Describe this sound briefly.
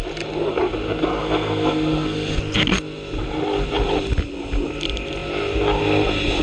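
Sea-Doo jet ski running at speed, its engine a steady drone that shifts slightly in pitch, over the rush of water and spray. A few sharp knocks and splashes as the hull hits the waves.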